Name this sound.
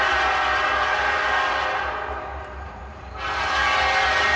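train horn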